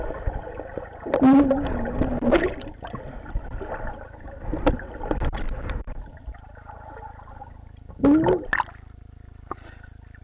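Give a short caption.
Underwater sound in a swimming pool, picked up with the camera held below the surface: bubbling and gurgling water.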